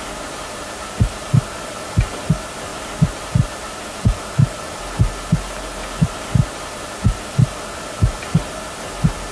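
A slow heartbeat: paired low thumps, lub-dub, about one beat a second, starting about a second in and running on for ten beats.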